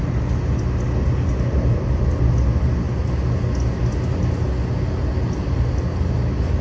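Steady low rumble of storm wind buffeting the microphone, with a few faint high ticks.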